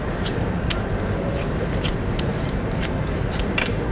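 Poker chips clicking together as a player fidgets with or riffles his stack: a run of small irregular clicks over low room hum.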